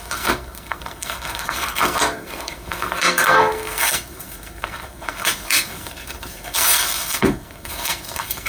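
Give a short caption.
Plastic packaging crinkling and tearing as a small toy packet is worked open by hand, in short irregular rustles and clicks.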